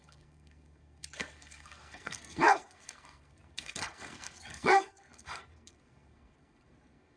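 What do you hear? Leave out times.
Large shaggy white dog barking: single barks and quick runs of two to four.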